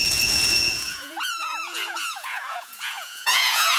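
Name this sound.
chimpanzee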